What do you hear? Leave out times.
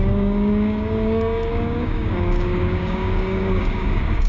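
Peugeot 208 GTI's 1.6-litre turbocharged four-cylinder heard from inside the cabin at hard acceleration.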